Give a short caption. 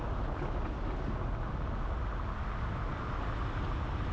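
Steady driving noise of a car on the move.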